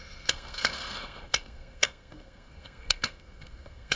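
Paintball markers firing in the field: scattered sharp pops, a few a second, with paintballs smacking the bunker, coming faster near the end.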